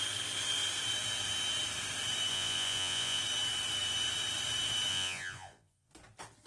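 Food processor motor running steadily with a high whine as it mixes flour into creamed butter and sugar, then switched off about five seconds in, its whine falling away as the blade spins down. A few light knocks follow near the end as the lid is handled.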